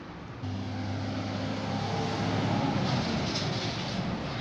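Heavy diesel truck, a prime mover hauling a trailer of LPG gas cylinders, passing close by: a steady low engine drone with tyre and road noise that grows louder to a peak about two and a half to three and a half seconds in. Quieter distant traffic is heard at the start.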